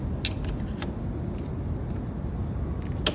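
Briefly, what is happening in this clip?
Sparse, short metallic clicks and taps of a screwdriver and pin working at the metal steering-collar fittings of a Cessna 150 nose gear strut, about six over the stretch, over a faint steady hum.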